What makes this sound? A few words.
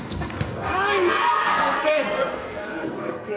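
volleyball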